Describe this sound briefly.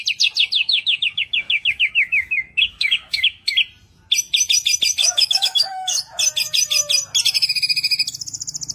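A caged samyong bulbul singing nonstop.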